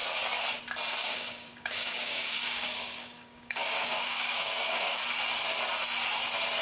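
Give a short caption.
A tiny Nano Racer RC car's electric motor and plastic gears whirring with a high, buzzy whine as it drives. The whine stops for a moment several times and picks up again.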